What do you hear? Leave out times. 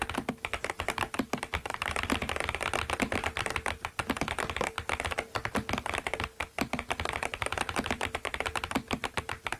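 Typing on a Groovestone GS104 full-size mechanical keyboard with factory-lubed 40 g linear 'Neoul' switches, PBT Cherry-profile keycaps and a PC plate over foam-packed layers.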